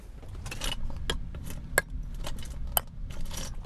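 Empty Bath & Body Works three-wick candle jars, glass with metal lids, clinking and knocking together as they are gathered and set down on a table: several sharp clinks over a low rumble of handling.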